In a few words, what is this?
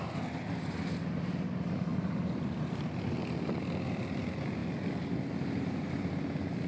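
motorcycle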